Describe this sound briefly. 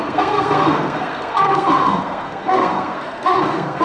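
A basketball being dribbled on a hardwood gym floor, bouncing repeatedly.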